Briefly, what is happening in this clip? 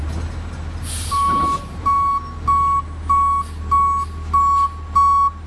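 Garbage truck's diesel engine running steadily, with several sharp air-brake hisses.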